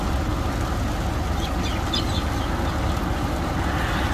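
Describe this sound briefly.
Road traffic.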